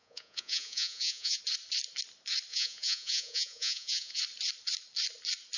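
Hand ratchet clicking in quick, even strokes, about four or five clicks a second, as it runs down a camshaft bearing cap bolt on a Toyota 2JZ cylinder head. The clicking pauses briefly just after the start and again about two seconds in.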